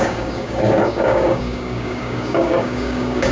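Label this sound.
ladle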